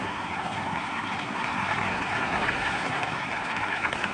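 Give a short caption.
Diesel semi truck backing a trailer.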